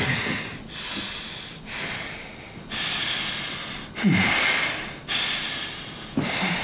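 A man breathing heavily and laboriously, about seven loud hissing breaths roughly a second apart, with a low falling groan about halfway through: breathlessness with a tight chest.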